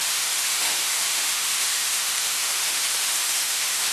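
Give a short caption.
Steady rain falling: an even hiss of many drops, with now and then a single louder drop standing out.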